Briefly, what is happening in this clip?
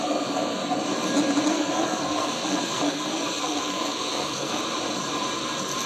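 Large twist drill boring into a steel bearing cap spinning in a metal lathe: a steady cutting noise over the running lathe.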